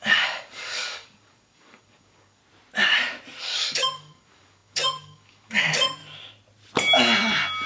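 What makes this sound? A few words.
breathing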